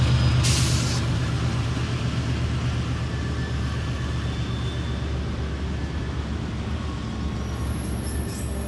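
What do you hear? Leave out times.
CSX GE diesel freight locomotives rumbling as they pass close and pull away, the low engine drone slowly fading.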